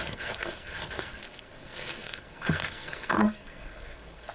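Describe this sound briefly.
A large knife scoring a big scaled fish on a banana leaf: a few soft scraping strokes through the skin.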